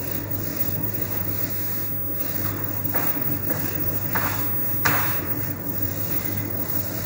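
Whiteboard eraser wiping marker writing off a whiteboard: faint rubbing strokes, with a few sharper swipes around the middle, the loudest about five seconds in.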